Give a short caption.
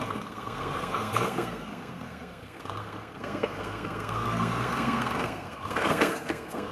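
Kubota diesel tractor engine running steadily under load as its front blade pushes soil.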